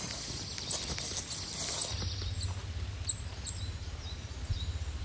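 Nitrile-gloved hands rubbing and pressing pepper seasoning into raw steak, a wet, crackly slapping with many small clicks. After about two seconds this gives way to a steady low rumble with a few faint high chirps.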